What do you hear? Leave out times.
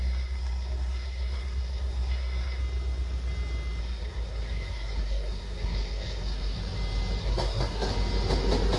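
Freight train rolling through a level crossing. A low steady hum and a thin steady high tone come first.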